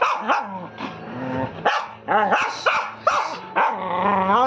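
Small white dog barking in a rapid string of short calls, about two a second, each bending up and down in pitch.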